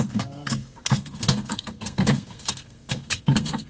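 Rapid, irregular clicking and knocking with low thuds in between, from gear being handled in shallow water: a metal spear pole and a plastic jerrycan.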